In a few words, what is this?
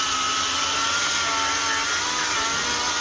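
electric chainsaw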